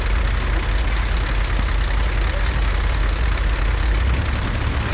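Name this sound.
bulldozer engine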